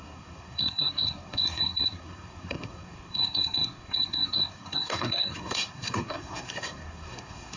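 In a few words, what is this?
diamond tester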